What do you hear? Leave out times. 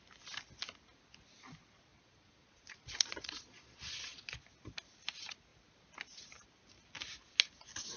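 A sheet of wrapping paper being opened out, folded and creased by hand on a table: spells of rustling and crinkling with sharp crackles, broken by short pauses.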